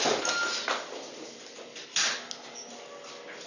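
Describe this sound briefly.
Footsteps on a hard tiled floor and the handling of full reusable shopping bags being set down, a quick run of clicks and knocks with two louder thumps.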